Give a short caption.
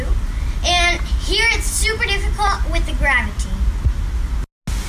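A young girl talking in short phrases.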